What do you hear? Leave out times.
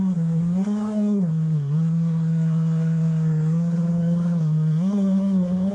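FPV quadcopter's brushless motors and propellers whining, the pitch rising and dipping with the throttle.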